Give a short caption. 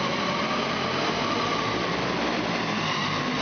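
Several racing kart engines running together at speed, a dense din with a wavering high whine, inside a metal-sided arena building.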